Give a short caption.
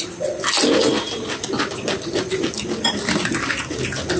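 Crisp panipuri shells being cracked open and crunched while eating.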